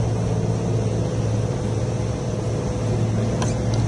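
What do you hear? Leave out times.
A boat's outboard motor running steadily under way, with a low, even drone and a fainter steady tone above it, over the rush of water and wind.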